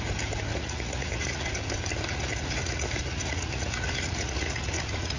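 Plastic spoon stirring yeast and sugar into warm water in a glass mug, with faint scattered ticks, over a steady low hum.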